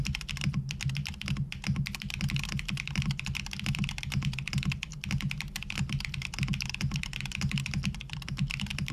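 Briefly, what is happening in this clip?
Fast, continuous typing on a Jalter60 prototype 60% custom mechanical keyboard fitted with stock KNC Keys Green Jacket tactile switches and NicePBT PBT keycaps.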